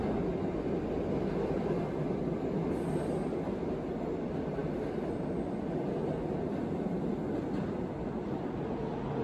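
New York City subway 1 train of R62A cars running along the platform and pulling out of the station, a loud, steady rumble of wheels on rails that eases slightly near the end.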